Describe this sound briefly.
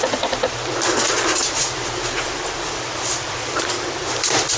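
A kitten pawing and scratching at a corrugated cardboard scratcher box, reaching into the hole in its side: irregular bursts of scraping and tapping on the cardboard, some in quick clusters.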